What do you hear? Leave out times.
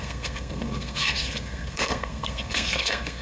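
A deck of oracle cards shuffled by hand, overhand style.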